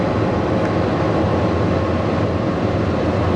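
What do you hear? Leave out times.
Heavy semi-truck diesel engine idling steadily.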